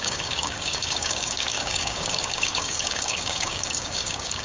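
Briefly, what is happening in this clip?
Light rain falling into a shallow puddle: a steady, dense run of small drops splashing on water, many fine ticks over a soft hiss.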